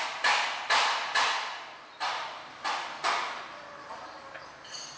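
Wooden rolling pin rolling out naan dough on a marble slab: a stroke about every half second, each starting sharply and fading. The strokes slow after about two seconds and stop about three and a half seconds in.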